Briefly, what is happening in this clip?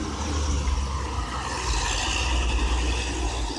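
Road traffic on a hill road.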